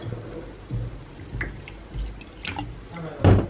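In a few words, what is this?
animal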